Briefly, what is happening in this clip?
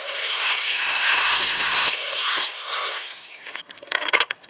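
Light clicks and knocks of plastic dry verge units being handled and fitted.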